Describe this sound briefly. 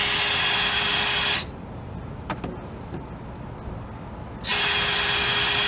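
Cordless brushless drill spinning a wheel cylinder hone inside the rusty steel sleeve of a pintle hitch, honing out rust so the hitch shaft will fit. It runs with a steady whine in two stretches.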